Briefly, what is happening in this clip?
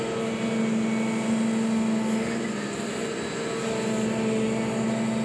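Excavator's diesel engine and hydraulics running steadily, the hum swelling and easing as the bucket works, while it places boulders at a culvert.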